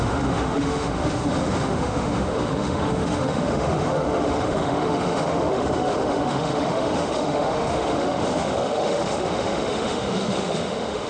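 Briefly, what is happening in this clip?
A train running on the line.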